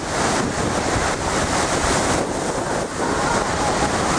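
Storm waves surging and breaking against a curved brick sea wall, with water washing over its top near the end. Strong wind buffets the microphone.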